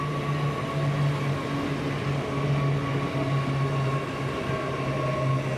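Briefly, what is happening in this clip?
LNER Class 801 Azuma electric train running past.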